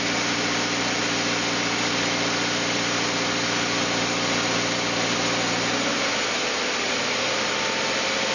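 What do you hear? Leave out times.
2021 Subaru Crosstrek's 2.5-litre FB25D flat-four boxer engine at a steady fast idle shortly after a cold start, the engine still cold.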